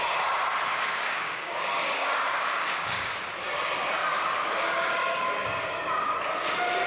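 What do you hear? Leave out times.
Volleyball match play in a large echoing sports hall: repeated ball strikes and thuds over continuous shouting and chatter from players and spectators.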